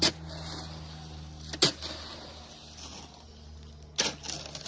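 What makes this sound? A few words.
shovel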